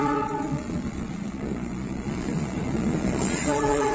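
KAI diesel locomotive running light (no coaches) passes close by, its engine and wheels rumbling on the rails and growing louder as it nears. It sounds its multi-tone horn twice: a blast of just under a second at the start and a shorter one near the end as it draws alongside.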